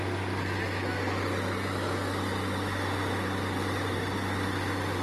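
Truck-mounted borewell drilling rig running at a loud, steady drone, with a constant rushing hiss as compressed air blows water up out of the bore.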